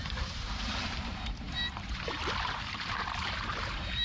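Hands working in wet paddy mud: steady squelching and sloshing, with rice stalks brushing against each other.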